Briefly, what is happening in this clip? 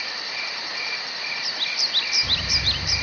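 Crickets and other insects chirping steadily in several overlapping, evenly repeating pulses.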